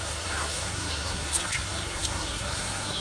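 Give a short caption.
Chickens clucking over a steady low rumble, with a few sharp clicks from small, hard hed phor (earthstar) mushrooms knocking together as hands pick through them in a plastic basin.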